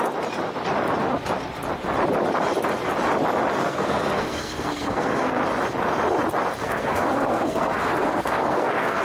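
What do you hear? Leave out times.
Riding noise from a bike-share bicycle on city pavement: a continuous rush of wind and road noise with frequent small rattles and clicks from the bike.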